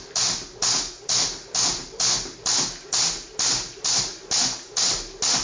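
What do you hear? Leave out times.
Crossrope jump rope turning at a slow, steady skipping pace.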